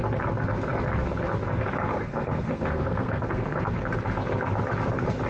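Potatoes boiling hard in water in an uncovered stainless steel pot: a steady, dense bubbling made of many tiny pops.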